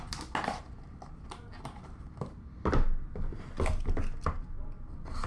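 Hands handling trading-card packaging: irregular clicks, taps and rustles as plastic card holders and small cardboard boxes are opened, moved and set down, with a sharper click near the end.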